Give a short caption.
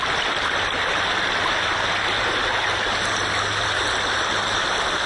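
River water rushing steadily over a shallow, rocky riffle.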